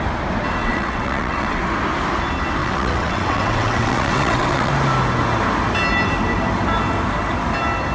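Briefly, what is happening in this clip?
City street traffic: a steady rush of cars passing on the road.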